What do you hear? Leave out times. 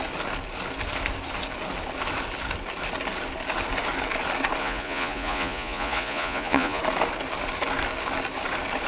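Mountain bike rolling along a dirt road: a steady crackling hiss of tyres on gravel, with scattered small clicks and rattles.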